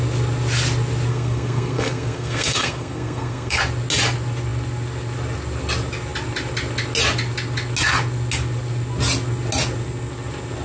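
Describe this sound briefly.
Metal spatula scraping and clinking against an aluminium wok, stirring sliced banana heart, in irregular strokes over a steady low hum.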